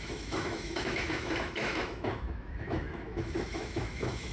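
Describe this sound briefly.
Scattered light clicks, knocks and rubbing of small objects being handled, in no regular rhythm.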